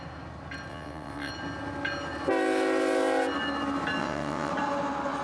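A pair of CSX diesel locomotives running light past at close range, engines running, sounding the air horn once for about a second about halfway through; a steady low engine tone follows as they go by.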